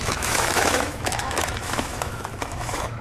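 Paper takeout bag rustling and crinkling as it is handled and opened, a run of crisp crackles that dies away near the end.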